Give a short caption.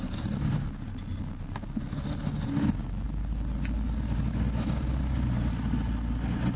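Off-road 4x4 engine running steadily while the vehicle drives over a rutted, muddy woodland track, heard from inside the cab. The sound is a continuous low rumble whose pitch shifts a little as the revs rise and fall.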